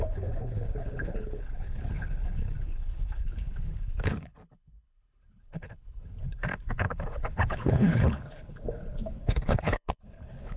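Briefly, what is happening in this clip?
Muffled underwater noise picked up by a camera in a waterproof housing as a diver swims.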